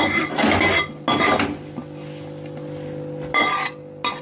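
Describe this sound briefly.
Metal spatula scraping fried chana dal paste out of a kadhai onto a steel plate: repeated bursts of scraping with a few sharp knocks of metal on metal, over a steady low hum.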